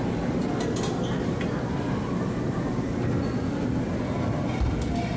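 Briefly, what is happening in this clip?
Busy buffet dining-room ambience.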